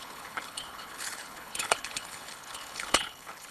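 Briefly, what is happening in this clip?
Mongoose Ravage BMX bike being ridden over bumpy ground: its metal parts rattle and clink in irregular sharp clicks, some with a short metallic ring.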